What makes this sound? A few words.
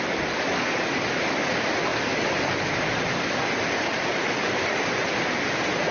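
ambient noise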